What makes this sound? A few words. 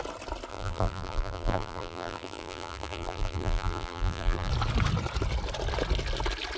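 running water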